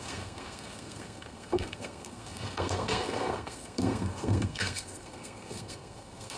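Handling sounds of paper-crafting supplies on a cutting mat: scattered light clicks, taps and paper rustles as a glue pen is laid down and a squeeze bottle of liquid glue is picked up. The busiest stretch comes just past the middle.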